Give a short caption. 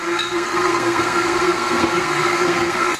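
Electric stand mixer running steadily at low speed, beating chocolate pudding, with a few light clinks of a metal spoon against a glass.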